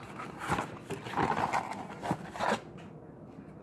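Plastic shrink wrap crinkling and tearing as it is pulled off a cardboard trading-card blaster box, in several short crackly bursts, quieter near the end.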